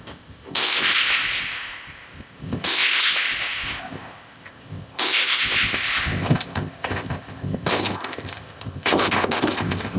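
Three gunshots about two seconds apart, each trailing off in a long echo, then several quicker, quieter sharp cracks near the end.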